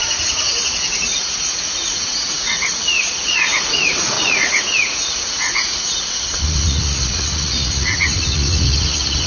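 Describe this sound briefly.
Tropical rainforest ambience: a steady high insect drone under clusters of short, falling chirps from frogs.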